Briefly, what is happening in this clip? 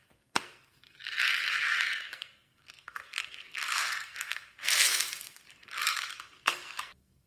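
Plastic pencil-case lids and latches clicking as they are opened.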